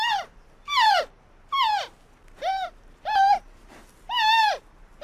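Giant panda calling: a quick series of seven short, pitched calls, each arching up and falling away, about one every three-quarters of a second.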